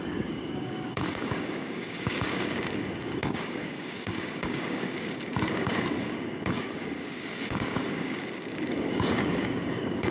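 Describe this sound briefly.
Aerial fireworks shells bursting one after another.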